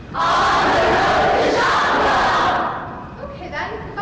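A crowd of voices shouting and cheering together at full volume. It bursts in about half a second in, holds for a little over two seconds, then dies down to scattered voices near the end.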